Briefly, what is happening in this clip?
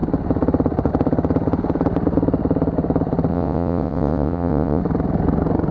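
Off-road dirt bike engine running under load on a trail, its revs rising and falling with the throttle.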